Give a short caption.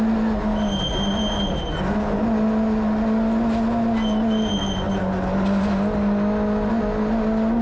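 Fiat two-litre twin-cam four-cylinder engine of a Lada VFTS rally prototype, heard onboard at full stage pace. It revs up through the gears.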